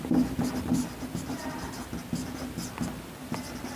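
Marker pen writing on a whiteboard: faint, short scratching strokes and taps of the felt tip on the board, a little louder in the first second.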